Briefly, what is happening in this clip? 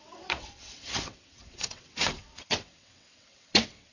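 Irregular knocks and clatters of things being handled.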